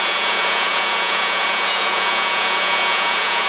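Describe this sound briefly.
Pipe painting plant machinery running.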